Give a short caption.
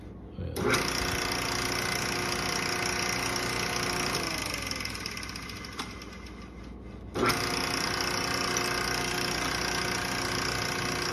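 Campbell Hausfeld airless paint sprayer's electric pump motor being cycled while priming.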